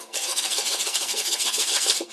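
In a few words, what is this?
hand saw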